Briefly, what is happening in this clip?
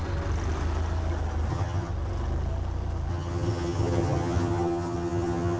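MTZ-82 tractor's four-cylinder diesel running steadily while driving under load, heard from inside the cab, with a deep rumble and a tone that slowly rises in pitch.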